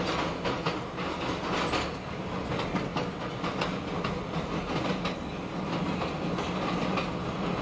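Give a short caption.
A 1992 Morrison-Knudsen 3200-series CTA rail car with GE traction motors running at speed, heard from inside the car: a steady, loud rumble of motors and wheels on rail, with scattered clicks from the rail joints.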